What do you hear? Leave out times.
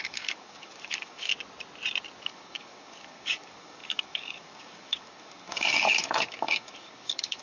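Small screwdriver unscrewing the long central screw from a plastic Square-2 puzzle core: a long run of light clicks and scrapes of metal on plastic.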